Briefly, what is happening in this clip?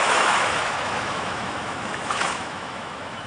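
Sea waves washing onto a shore.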